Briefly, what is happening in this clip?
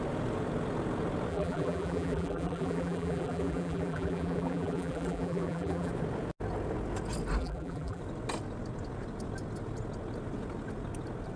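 Truck engine and road noise heard from inside the cab while driving, a steady drone.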